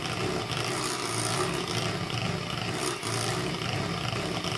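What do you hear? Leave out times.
Electric hand mixer running steadily.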